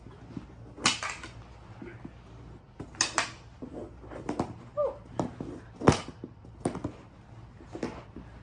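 Mini hockey sticks clacking against each other and against the ball in a fast knee-hockey scramble on carpet: a string of irregular sharp clacks, the loudest about six seconds in.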